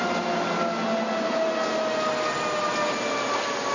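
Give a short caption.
A train's mechanical whine at the platform.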